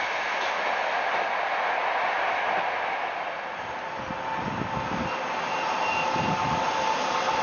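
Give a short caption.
Trains passing through a station.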